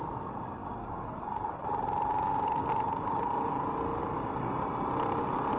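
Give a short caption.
Mondial MH Drift motorcycle engine running while being ridden.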